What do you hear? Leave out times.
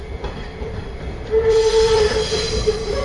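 Hanshin 7861-series electric railcar coming round a curve, its wheels squealing against the rails.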